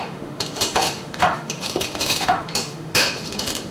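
A metal spoon stirring crumbly crumble mixture in a clear plastic food processor bowl, scraping and clinking against the bowl in a quick, irregular series of strokes.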